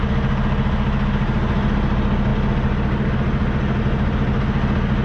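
Semi truck's diesel engine idling steadily, heard from inside the cab.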